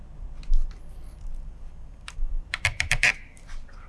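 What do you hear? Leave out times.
Rattan cane strands scraping and clicking against a woven cane chair seat as they are threaded through the lattice. Scattered light ticks.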